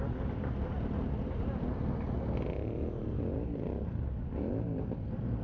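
Several motorcycle engines running at low speed in a slow-moving group, their pitch rising and falling as the throttles are worked.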